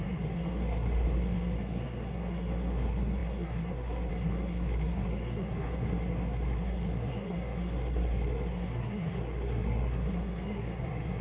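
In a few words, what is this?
machine hum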